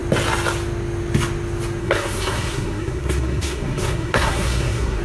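Hands stirring dry flour and dry yeast in a large bowl: a soft rustling, with light clicks against the bowl about once a second, as the flour is mixed and aerated.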